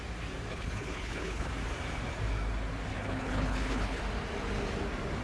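Low rumble of a motor vehicle on the road, with a steady engine hum that grows louder about halfway through.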